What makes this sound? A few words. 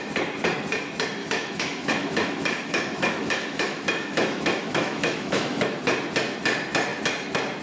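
forging hammer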